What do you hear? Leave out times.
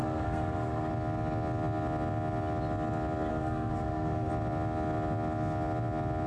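Boeing 737-800's CFM56-7B24E jet engines at climb power, heard from a window seat over the wing: a steady, loud cabin drone of low rumble and rushing air with a cluster of steady engine tones.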